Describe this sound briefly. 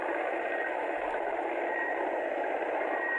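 Steady rushing engine and rotor noise of a Navy helicopter in flight, heard through a phone's microphone.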